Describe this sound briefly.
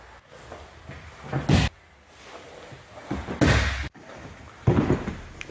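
Wrestlers being thrown onto padded foam mats in Shuai Jiao practice: three heavy body slams on the mat.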